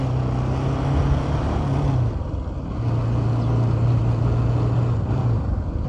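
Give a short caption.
Motorcycle engine running under way with a steady low note that drops and picks up again several times as the throttle is eased and reopened. Wind and road rush on the microphone run underneath.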